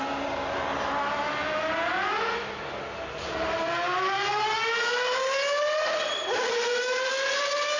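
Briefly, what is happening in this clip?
Mazda 787B's four-rotor R26B Wankel rotary engine, loud, accelerating hard through the gears.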